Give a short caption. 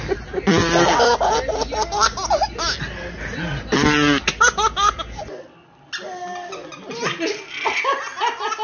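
A baby laughing hard in repeated bursts.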